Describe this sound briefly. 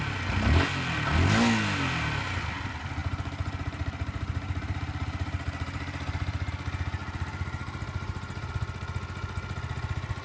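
Yamaha MT-125's single-cylinder four-stroke engine.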